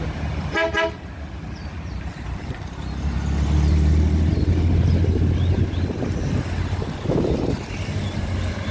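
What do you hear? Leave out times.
Old Holden cars driving past one after another, engines running.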